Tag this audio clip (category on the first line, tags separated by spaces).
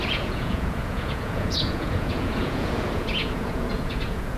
Soundscapes > Nature
Field-recording Beach water